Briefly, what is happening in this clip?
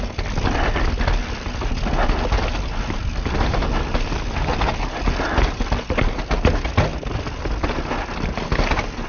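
Mountain bike rolling fast down a dirt and rock trail: tyres crunching over the ground, with the chain, frame and suspension rattling and knocking at each bump.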